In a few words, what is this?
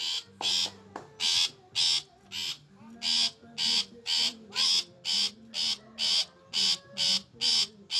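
shrike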